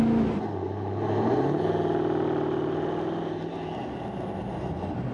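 Ford Super Duty pickup's diesel engine revving hard under full throttle to roll coal: its pitch climbs, breaks about half a second in, climbs again, then holds and slowly eases off.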